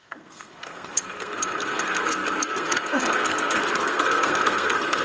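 Kubota ER75 single-cylinder diesel engine catching and running up: it grows louder over the first two seconds, then settles into a steady, fast knocking beat. This is its first start after long disuse and several failed attempts.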